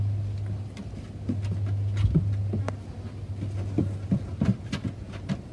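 A dog's claws and paws clicking and tapping irregularly on a hard plastic raised platform as it turns around on it. Under the first half runs a low steady hum that fades out.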